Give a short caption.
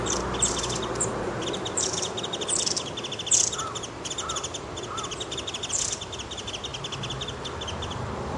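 A flock of long-tailed tits calling.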